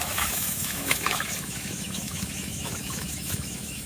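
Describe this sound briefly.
Wind rumbling on the microphone, with faint sloshing of someone wading in a muddy, water-filled ditch.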